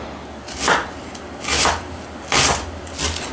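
Kitchen knife slicing a Japanese leek (negi) on a wooden cutting board: four unhurried cuts starting about half a second in, each ending with the blade meeting the board, the first the loudest.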